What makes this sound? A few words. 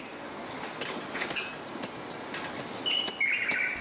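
quilt beating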